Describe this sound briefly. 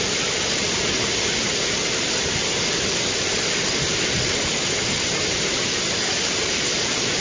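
Waterfall heard up close: a loud, steady rush of falling water.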